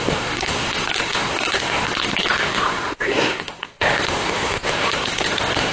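Campfire crackling faintly: scattered sharp pops and snaps over a low hiss.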